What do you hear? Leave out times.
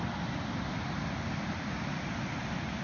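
Ocean waves breaking in heavy surf on a sandy beach, a steady wash of noise, with wind rumbling on the microphone.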